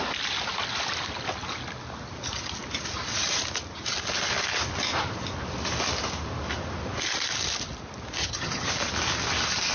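Burning charcoal in a shichirin brazier crackling and ticking irregularly in small clusters, with the loudest pop about six and a half seconds in.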